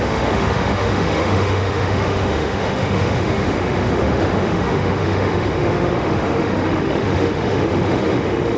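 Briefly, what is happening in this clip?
Long rake of JHA aggregate hopper wagons behind a Class 66 diesel locomotive rolling steadily past, giving a constant, even noise of wheels running on the rails.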